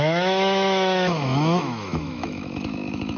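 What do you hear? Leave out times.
Stihl MS 462 two-stroke chainsaw limbing a felled Douglas fir.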